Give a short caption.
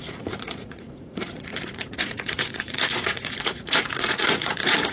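Cellophane wrappers of trading-card packs being torn open and crinkled by hand, in irregular bursts of crackly rustling.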